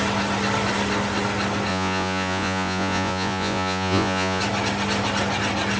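Hot caramel hissing and bubbling as double cream is whisked into it, with a wire whisk beating rapidly against a metal saucepan. A steady low hum runs underneath.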